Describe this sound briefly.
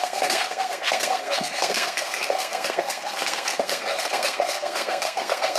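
Dice stacking with a plastic cup: the cup is swirled fast over a hard floor, its rim scraping while the dice rattle and click inside it in a continuous clatter.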